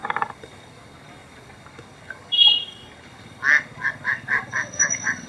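An animal calling: a run of evenly repeated pitched calls, about four a second, starting a little past halfway, with a few single short calls before it.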